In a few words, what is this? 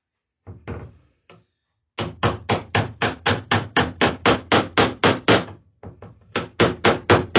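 hammer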